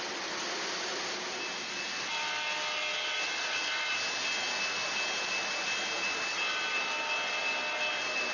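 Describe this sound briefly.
O-gauge model train cars rolling along three-rail track, a steady rumble of wheels on the rails.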